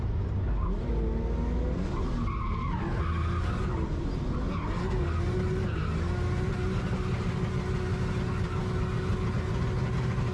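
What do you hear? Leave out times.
Drift car's engine revving hard, its pitch rising and falling several times as the car slides through a corner, with tyres squealing.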